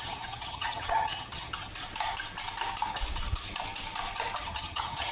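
Eggs being beaten with a fork in a glass measuring jug: a fast, even clicking of the tines against the glass.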